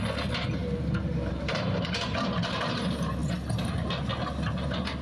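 Diesel engines of a Hitachi hydraulic excavator and an Isuzu light dump truck running steadily close by, a continuous low hum.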